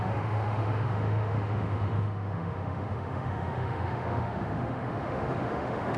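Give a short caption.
Gator utility vehicle engine running as it is driven, its note rising and falling with speed.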